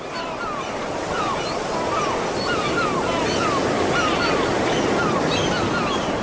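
Sea surf washing steadily, fading in from silence, with birds giving short falling calls a few times a second over it.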